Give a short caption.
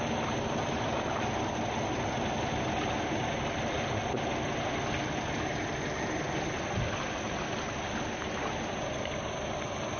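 Steady outdoor background noise: a low rumble under a constant high-pitched drone.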